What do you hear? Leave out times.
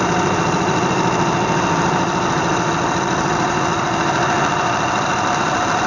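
Metal lathe running at a steady pitch while a welding arc burns inside the bearing bore of a truck wheel hub turning in the chuck. This is build-up welding of the worn bearing housing, to be machined back to size afterwards.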